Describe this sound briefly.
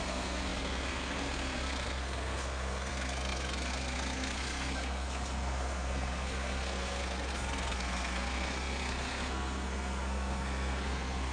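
Diesel engine of a small tracked crawler running steadily under load as it tows a heavy 22-ton truck through mud. It makes a constant deep drone with a broad wash of noise over it.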